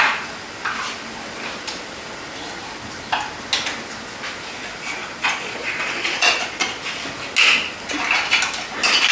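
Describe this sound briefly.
Spoon clinking and scraping against metal bowls and cat food tins as wet food is dished out, in short irregular clatters with brief pauses between them.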